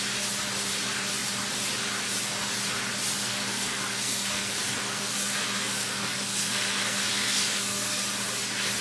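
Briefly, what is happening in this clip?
Hurco VMX30Di CNC mill's direct-drive spindle turning a 3/8-inch end mill at 12,000 rpm on an aluminum finishing pass. It makes a steady hum under the hiss of flood coolant spraying over the cut, and the hiss swells now and then.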